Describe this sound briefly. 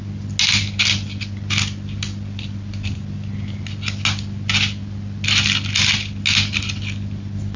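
Irregular light clicks and taps of hard plastic: acrylic press-on nails and loose nail tips knocking against each other and the table as the hands move, over a steady low hum.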